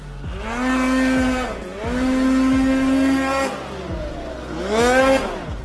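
Snowmobile engine revving hard under load in deep snow: two long, held revs, then a sharp rev that climbs and drops near the end, the loudest of the three.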